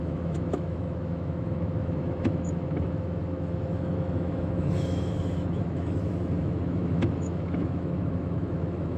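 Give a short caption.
A car driving on a wet road in rain, heard from inside the cabin: steady engine and road noise with a faint steady hum and a few light ticks.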